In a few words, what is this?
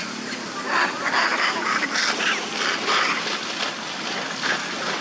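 monkey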